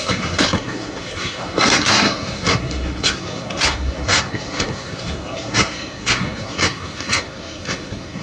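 Metal wire shopping cart rattling as it is pushed along, with sharp clicks about twice a second and one louder clatter about two seconds in.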